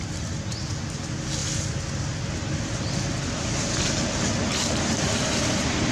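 A low, steady engine rumble that grows slightly louder toward the end, with a brief rustle about four seconds in.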